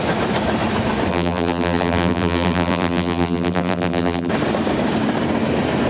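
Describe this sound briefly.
BNSF manifest freight train's tank cars and boxcars rolling past: steady, loud steel-wheel-on-rail noise.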